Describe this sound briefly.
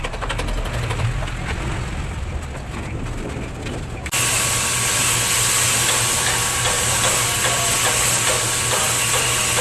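Water spraying from a garden-hose nozzle onto a soaped engine bay, rinsing it off.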